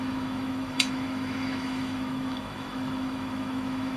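A single sharp snip about a second in, as small flush cutters bite through a 1:64 scale model car's rubber tire, over a steady low hum.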